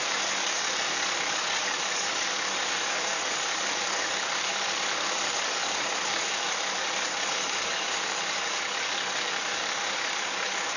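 Steady city street noise of traffic, with engines idling, and a thin steady hum running through it.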